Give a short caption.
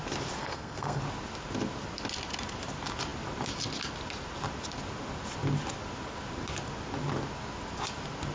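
A 15 cm square of origami paper being folded and creased by hand: many short papery rustles and scrapes as fingers press and slide along the folds.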